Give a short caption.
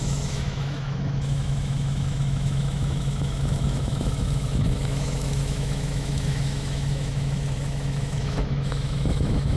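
An engine idling steadily, a low even hum, with a few light knocks over it.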